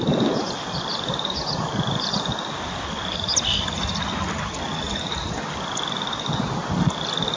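Frogs calling: short, slightly rising trills repeating about once a second, with fainter chirps above them over a low rumble, and a single thump about six and a half seconds in.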